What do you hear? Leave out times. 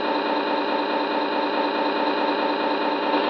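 Radio-controlled Tamiya Scania T wrecker model giving off a steady mechanical drone of many even tones while its crane boom moves.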